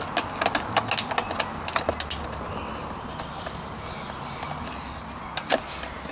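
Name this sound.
plastic bottle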